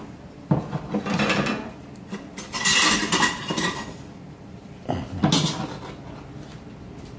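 Metal spoon clattering and scraping in a wok while scooping out stir-fried meat: several short clatters, the loudest about two and a half seconds in with a brief metallic ring.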